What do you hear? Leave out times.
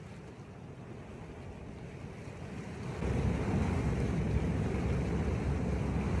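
A steady rushing noise of flash-flood water mixed with wind on the microphone.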